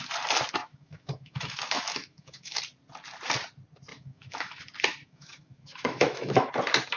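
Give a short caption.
Cardboard hobby box of 2017-18 Upper Deck Series 1 hockey cards being opened and its packs lifted out.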